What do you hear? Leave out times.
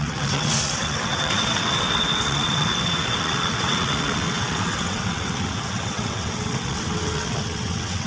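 Steady rumble of motor vehicle engines and road traffic, with a few sharp clicks.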